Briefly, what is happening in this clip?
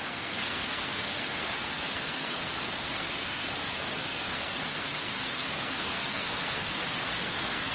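Steady rain falling and pattering on surfaces, an even hiss.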